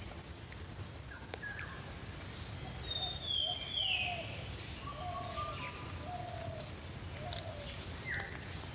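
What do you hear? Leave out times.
Steady, high-pitched drone of a forest insect chorus.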